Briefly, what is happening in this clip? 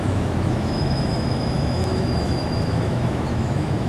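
Street ambience: a steady low engine and traffic hum with birds chirping.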